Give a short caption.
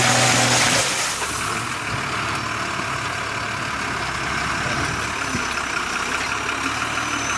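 Ural six-wheel-drive trial truck's engine working hard under load as it crawls over rocks.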